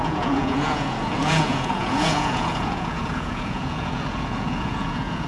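A pack of racing jet skis revving their engines hard together on the start line, their pitch wavering up and down, with water thrown out by their jets.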